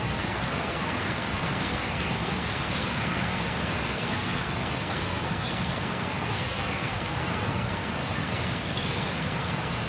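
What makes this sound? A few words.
outdoor ambience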